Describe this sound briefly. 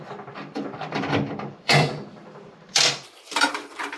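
Irregular clicks, rattles and knocks of metal fasteners and parts being unscrewed with a nut driver and handled inside a sheet-metal bill changer cabinet.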